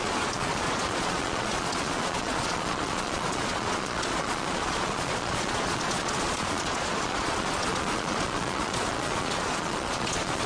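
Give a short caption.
Recorded rain falling steadily on a surface, an even hiss with scattered sharp drop ticks.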